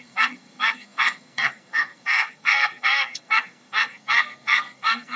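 Duck quacking in a long, even series of short, loud quacks, about two or three a second.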